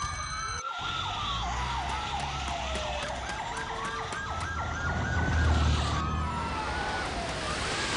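A fire-engine siren wailing, slowly rising and falling in pitch twice, over a low rumble.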